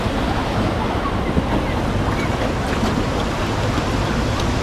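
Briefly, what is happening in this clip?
Steady rushing of water at a water park, with wind buffeting the microphone.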